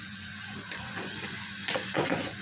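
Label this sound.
kitchenware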